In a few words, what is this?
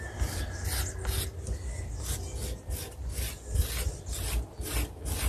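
clay scraping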